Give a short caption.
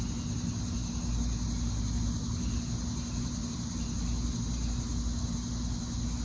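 Steady high-pitched insect chorus, continuous and unbroken, over a low steady hum.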